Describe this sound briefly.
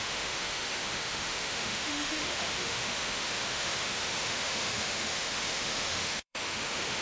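Waterfall's steady rushing hiss, brightest in the high range.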